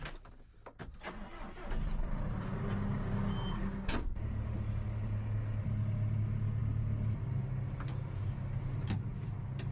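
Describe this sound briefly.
Clicks and knocks from the tractor cab door and latch.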